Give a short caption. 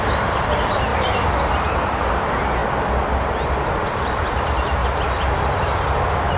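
Steady outdoor rushing noise, like wind on the microphone, with a low rumble underneath and faint short high chirps now and then.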